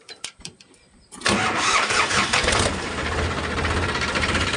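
Sonalika DI 745 III tractor's three-cylinder diesel engine cold-started after standing for two days: a few light clicks, then about one and a half seconds in it catches and runs, settling into a steady idle.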